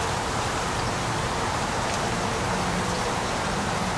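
Steady, even hiss of outdoor background noise, with a faint low hum about three seconds in.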